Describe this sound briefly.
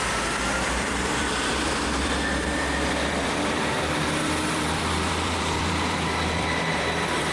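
Class 158 diesel multiple unit running under power.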